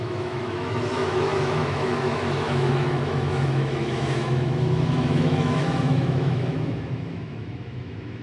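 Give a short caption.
A field of IMCA Sport Mod race cars' V8 engines accelerating hard together on a restart to green.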